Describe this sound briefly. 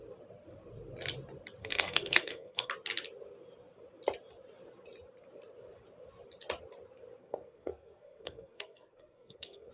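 Plastic snack packaging handled.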